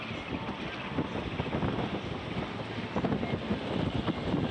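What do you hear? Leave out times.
Steady rushing wind and road noise from a moving car.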